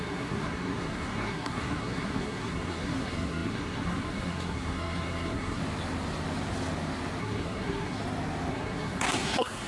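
Steady low machinery hum with a few even tones. About nine seconds in, a couple of sharp knocks are followed by a splash as a person drops into the harbour water, then short excited shouts.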